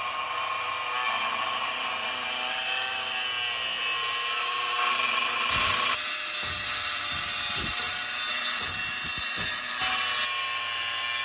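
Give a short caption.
A few knocks.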